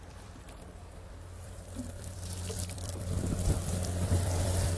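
Garden hose spray gun showering water onto stony soil, a hiss of spray that builds up over the second half. A steady low hum runs underneath.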